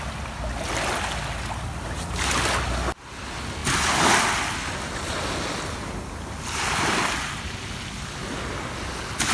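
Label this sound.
ocean waves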